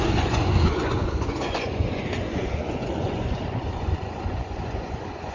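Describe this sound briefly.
Narrow-gauge sugar cane train running past, its wagons clattering steadily over the rails.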